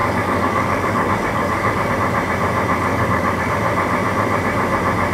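Steady low mechanical hum that keeps one even level throughout, with no splashes, knocks or voices standing out.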